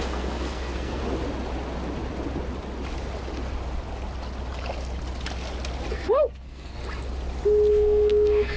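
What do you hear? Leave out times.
Ocean surf washing and breaking against the rocks of a jetty, a steady noisy wash.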